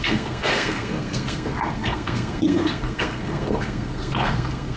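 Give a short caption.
Close eating sounds of two people eating barbecued chicken and pork with their hands: chewing and mouth clicks with scattered sharp ticks and taps.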